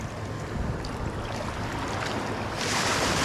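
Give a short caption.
Small waves breaking and washing up the sand at the shoreline.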